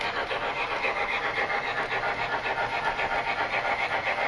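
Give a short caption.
Sound-decoder steam chuffing from the onboard speaker of an MTH HO scale PRR 2-8-2 Mikado with Proto-Sound 3.0 as the locomotive runs, a steady, fast rasping chuff.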